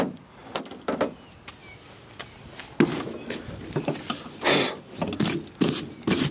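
Camera handling noise: irregular rustling, scuffing and knocks as the camera is carried and the person climbs onto a riding tractor, the knocks coming thicker in the second half. No engine is running yet.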